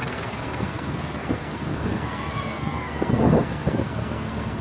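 A siren wails once about halfway through, its pitch rising and then falling slowly, over a steady rushing background noise. A low thump near the middle is the loudest moment.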